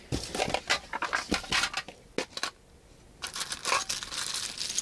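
Battery cells and metal tins being handled, giving a few sharp clicks and knocks over the first two and a half seconds. About three and a half seconds in, a plastic bag starts crinkling and keeps on.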